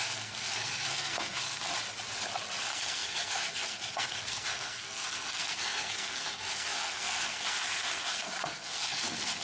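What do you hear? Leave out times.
Hands in plastic gloves rubbing a wet chili paste marinade into a whole snakehead fish in a stainless steel pot: steady wet rubbing and glove rustle, with four light clinks against the pot.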